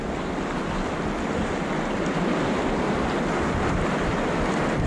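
Sea waves washing on a rocky shore, a steady rushing noise, with wind buffeting the microphone.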